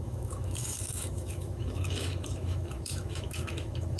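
Close-up mouth sounds of biting into and chewing a breaded, fried jalapeño cheddar bite. There are a few sharp wet clicks near the end, over a steady low hum.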